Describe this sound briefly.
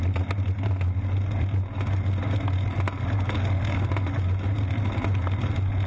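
Steady low rumble of a bicycle's ride vibration and tyre noise, picked up through the seat-post mount of a GoPro Hero 2 in its housing, with occasional small knocks from bumps in the surface.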